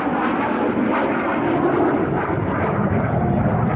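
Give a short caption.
Loud, steady jet roar from an F-15E Strike Eagle's twin turbofan engines as the fighter flies past.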